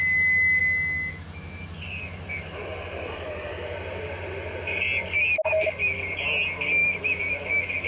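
Ham radio transceiver speaker receiving a weak station's voice reply through static: a steady high tone for about a second and a half at the start, then hiss with a thin, garbled voice coming through more strongly over the last three seconds.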